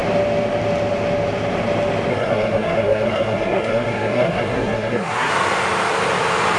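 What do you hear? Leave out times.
Fendt Ideal 7T combine harvester running steadily, a dense mechanical noise with a steady whine on top.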